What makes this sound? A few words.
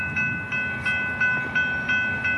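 crossing bell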